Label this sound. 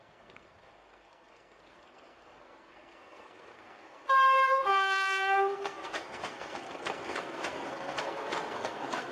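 train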